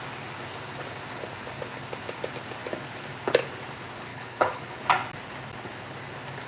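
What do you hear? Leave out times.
Diced chicken and bell peppers sizzling steadily in a frying pan.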